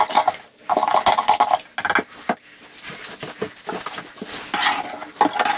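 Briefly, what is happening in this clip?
Toilet water gurgling and sloshing in the bowl and trap in irregular spurts, with short pauses, as the toilet is plunged to force water through the trap and lower the water level in the bowl.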